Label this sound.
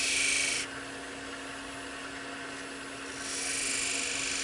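knife sharpener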